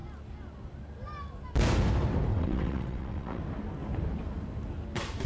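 Aerial fireworks shells bursting: two loud booms, one about two seconds in and another near the end, each trailing off over about a second.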